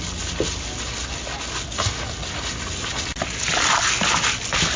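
Raw cow udder pieces being squeezed and mixed with sauces in a bowl by a hand in a plastic glove: wet squelching and crinkling, busier and louder from about halfway through.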